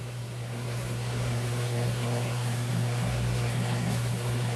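A steady low machine hum, growing slightly louder about a second in.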